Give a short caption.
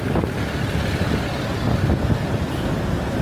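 Motorbike riding through city traffic: steady engine and road noise, mixed with the engines of the vehicles around it.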